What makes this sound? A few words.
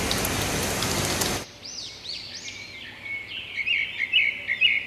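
birds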